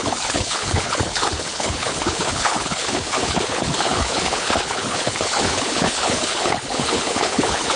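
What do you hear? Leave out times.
Floodwater rushing in a strong current, with irregular splashing.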